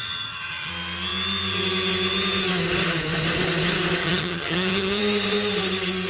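Brushless motors and propellers of an X900 tricopter whining in flight, the pitch sagging and rising again as the throttle changes, with a rougher, louder stretch midway.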